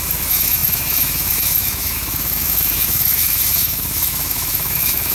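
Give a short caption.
Sikorsky UH-60 Black Hawk helicopter running on the ground with its rotors turning, warming up before takeoff: its twin turboshaft engines and rotor make a loud, steady noise with a thin high whine over it.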